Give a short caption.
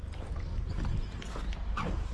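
Van doors and parcels being handled: a run of knocks and clicks over a low rumble of wind on the camera microphone.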